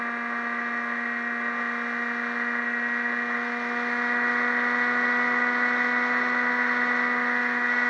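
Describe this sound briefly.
Motor and propeller of a radio-controlled model airplane running at steady cruise, heard from a camera mounted on the plane.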